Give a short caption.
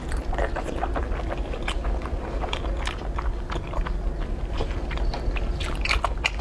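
Close-miked slurping and chewing of thick, chewy starch noodles in chili oil: wet, sticky mouth sounds with many small clicks. Several longer slurps break in.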